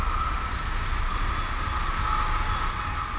zugeinfahrt, mittags
- soundmap nrw
project: social ambiences/ listen to the people - in & outdoor nearfield recordings
bahnlinie, nahe güterbahnhof